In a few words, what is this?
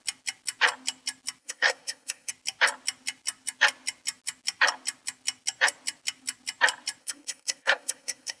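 timer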